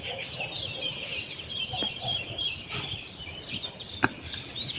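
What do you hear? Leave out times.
Many small birds chirping at once, a thin continuous twittering.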